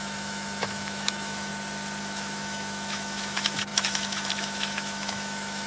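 Steady electrical hum on an old camcorder recording, with scattered light clicks and crackles. A quick flurry of them comes about three and a half seconds in.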